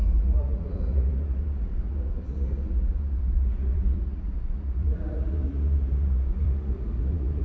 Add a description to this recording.
walking in the underground level, below the bus terminal. many homeless people hanging out here, not so many people passing-by. (Olympus LS5, Primo EM172)